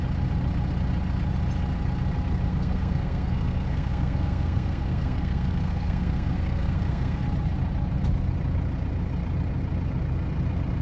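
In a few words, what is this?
tractor engine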